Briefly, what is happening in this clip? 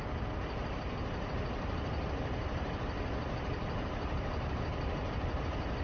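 Dump truck's diesel engine idling steadily.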